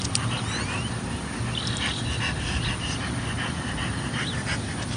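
French bulldog panting and snuffling on a walk, over a steady low rumble, with faint high chirps.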